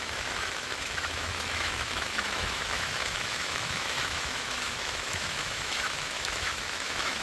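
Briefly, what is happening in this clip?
Rain falling steadily on a wet paved road and roadside plants: an even hiss made of many small drop impacts.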